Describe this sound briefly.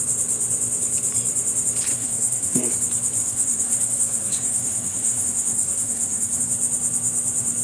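Insects trilling in a steady, high-pitched outdoor chorus over a low, steady hum.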